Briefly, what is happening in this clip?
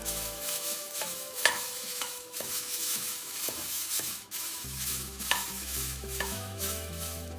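Metal spatula stirring curry leaves as they dry-roast in a metal pan: a dry rustling scrape with scattered sharp clicks of the spatula against the pan.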